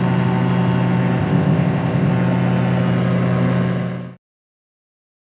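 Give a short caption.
Light aircraft's piston engine and propeller droning steadily at constant pitch, with rushing air, heard from inside the cockpit.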